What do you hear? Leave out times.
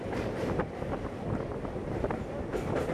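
Passenger train running at speed, heard from an open coach door: a steady rumble and rattle with quick clicks of the wheels over the rail joints.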